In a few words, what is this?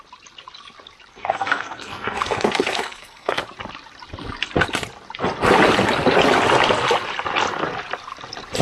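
water splashing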